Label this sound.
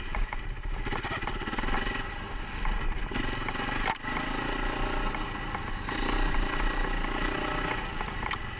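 dirt bike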